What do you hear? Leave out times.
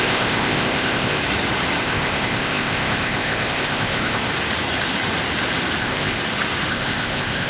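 Water of a small waterfall running and splashing down a rock face, a steady hiss.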